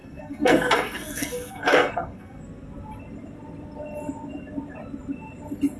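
JCB 3DX backhoe loader at work: two loud metallic clanks about a half and one and a half seconds in as the bucket empties soil over the steel trolley, then a faint steady machine hum with light knocks while the arm swings back down to dig.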